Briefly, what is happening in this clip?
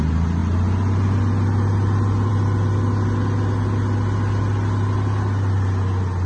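Heavy earthmoving machine's diesel engine running.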